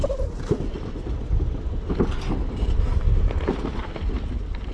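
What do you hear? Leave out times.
Bicycle rolling fast downhill: steady low rumble of tyres and wind on the microphone.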